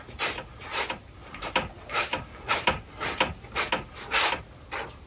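Gloved hand smearing acrylic paint across a stretched canvas, faint rubbing swishes at roughly two strokes a second.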